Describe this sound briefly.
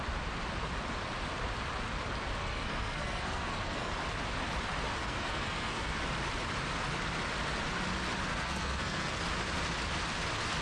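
Steady city street ambience: a continuous low traffic rumble.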